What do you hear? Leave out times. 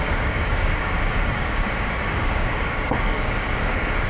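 A vehicle driving along a rough dirt and gravel track: steady engine and tyre noise.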